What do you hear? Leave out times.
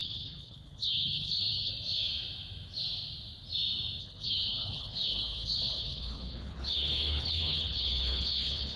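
A bird chirping over and over in quick runs of two to four short high notes, with barely a break.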